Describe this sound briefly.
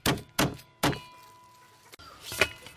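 A cleaver chopping lemongrass and galangal on a wooden chopping board.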